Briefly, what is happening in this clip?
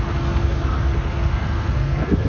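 Polaris Slingshot three-wheeler's engine running as it rolls slowly, a steady low rumble.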